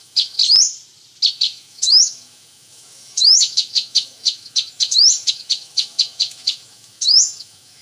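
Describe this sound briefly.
Crimson sunbird calls from a recording: rapid runs of high, thin chirps with faint background noise behind them.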